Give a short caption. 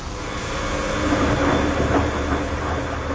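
Bosch Logixx WFT2800 washer dryer in its main wash: the drum motor hums steadily while the load tumbles.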